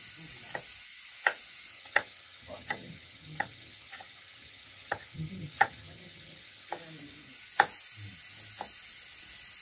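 Large kitchen knife chopping small red onions on a round wooden chopping board: irregular sharp knocks, roughly one a second, the loudest about five and a half and seven and a half seconds in, over a steady hiss.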